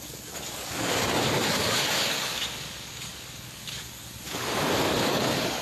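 Small waves breaking and washing up a sand beach in two surges of rushing surf: one about a second in, the other around four and a half seconds in, each swelling and then fading away.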